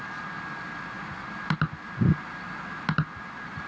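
Computer mouse button clicked twice, each a quick double click of press and release, about a second and a half apart, over a faint steady high whine.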